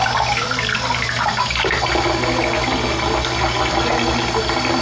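Bathroom sink faucet running into the basin. Near the start the stream splashes off a hand held under it, then it pours freely into the sink.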